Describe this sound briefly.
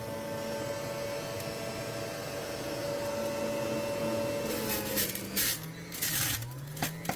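Electric centrifugal juicer running as watercress is pushed down its chute.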